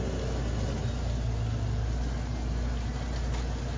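Air conditioner running with a steady low hum.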